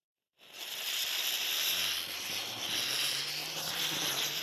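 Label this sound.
firework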